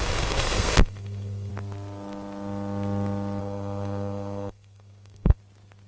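Old film soundtrack noise. A second of hiss ends in a loud splice click. Then comes a steady electrical mains hum that swells into a buzz with many overtones and cuts off abruptly, leaving a faint hum and one more click.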